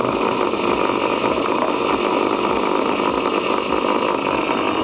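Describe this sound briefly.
A 72 V 4 kW PMSM electric motor and its reduction gearbox running on the bench at a steady low speed, making a steady electric whine with several tones.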